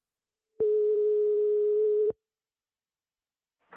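Telephone busy tone over the phone line: one steady, single-pitched beep lasting about a second and a half, the signal that the other party has hung up and the call has ended.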